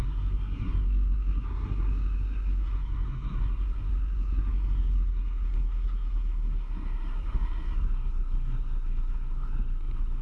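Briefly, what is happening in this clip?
A light aircraft's piston engine and propeller, heard from inside the cockpit as a steady, loud drone on final approach.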